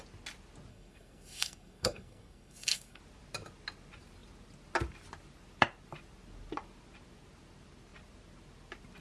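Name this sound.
frying food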